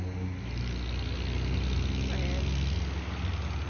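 Road traffic on a multi-lane city street: a steady low rumble of vehicle engines. A louder passing engine's hum drops away about half a second in.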